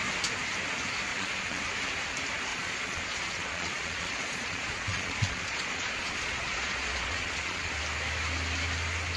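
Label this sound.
rain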